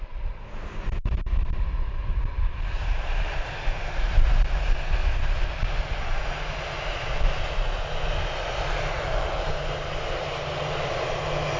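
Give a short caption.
Jet aircraft engines running as planes taxi, heard through heavy wind rumble on the microphone.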